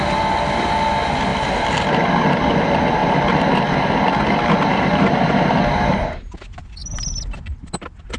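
Drill press running with a twist drill cutting into metal: a steady motor hum with a grinding cutting noise that stops abruptly about six seconds in, followed by light clicks and knocks of metal being handled.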